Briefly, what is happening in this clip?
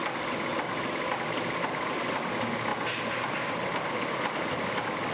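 Olive oil mill machinery running steadily during pressing, a continuous mechanical drone with a constant hum under it.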